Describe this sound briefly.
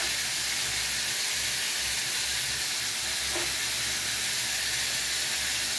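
Potato wedges frying in hot oil in a steel karahi with a steady sizzle.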